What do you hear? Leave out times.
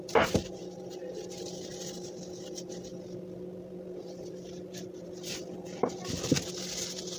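Plastic-gloved hands working bread dough on a tabletop: gloves rustling.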